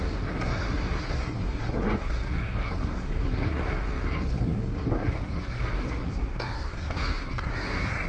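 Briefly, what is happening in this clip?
Wind buffeting the camera microphone on a fast mountain bike descent, with tyres running over a dirt trail and the bike's chain and frame rattling and clicking over bumps.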